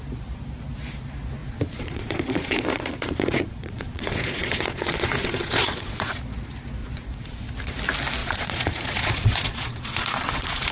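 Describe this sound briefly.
Crunchy clear pink slime full of small clear beads being squeezed and stretched by hand, crackling and crinkling in irregular faint clusters with a few louder bursts.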